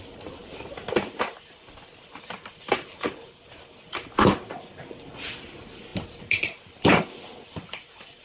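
Plastic-sheathed network cable and hand tools being handled on a tabletop: scattered light rustles and clicks, with two sharper knocks about four and a half and seven seconds in.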